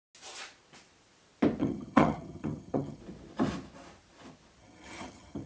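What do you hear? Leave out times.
Metal tube backrest frame knocking and clattering against the amphibious 8x8 vehicle's body as it is lowered and fitted into place.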